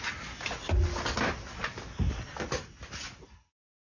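Clothes being pushed by hand into the drum of a front-loading washing machine: a dull thump about a second in, then several light knocks and rustles. The sound cuts off suddenly near the end.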